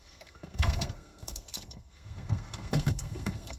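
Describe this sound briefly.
Handling noise: an irregular string of clicks, knocks and light rattles.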